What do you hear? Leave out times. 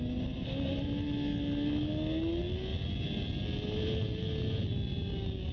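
Kawasaki ZX-10R's inline-four engine heard from on board at track speed, its pitch climbing under acceleration and dropping off several times as the rider brakes and leans through corners. A steady rush of wind runs underneath.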